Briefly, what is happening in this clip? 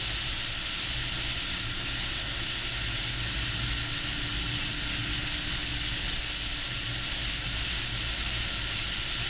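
Touring motorcycle riding steadily along an open road: a low engine drone under constant wind and road roar on a camera mounted on the bike's fairing.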